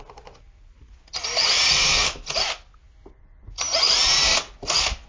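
Power drill boring into the wall twice, each run lasting about a second and ending with a short extra burst, as holes are drilled for the remote's mounting backplate.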